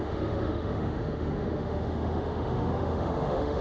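Engine and road noise of heavy vehicles driving past close by, a bus among them, growing a little louder near the end as the bus comes alongside.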